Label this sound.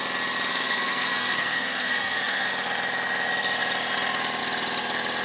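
moped engine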